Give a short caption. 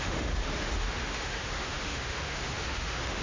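Heavy rain pouring steadily, with thunder.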